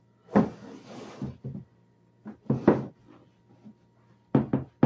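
Cloth wiping over a plastic storage drawer: a short stretch of rubbing, then a series of short hollow plastic knocks and clunks as the drawer is handled, several in quick succession near the end.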